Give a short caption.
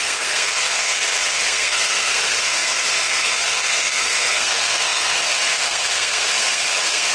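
Angle grinder grinding steel: a steady hiss that runs on without a break.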